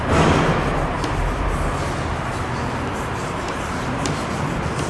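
Chalk writing on a chalkboard: light scratching strokes and a few small taps over steady room noise.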